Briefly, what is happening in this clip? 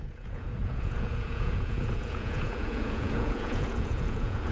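Steady wind rushing over the microphone as a mountain bike descends a dirt trail at speed.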